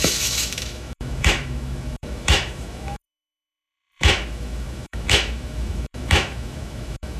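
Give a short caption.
Diamond painting pen tapping resin drills onto the adhesive canvas.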